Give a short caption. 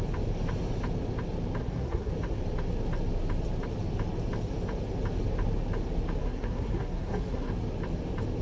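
Cabin of a vehicle rolling slowly: a steady low engine and road rumble, with a fast, even, light ticking running through it.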